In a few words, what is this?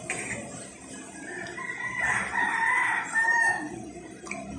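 fowl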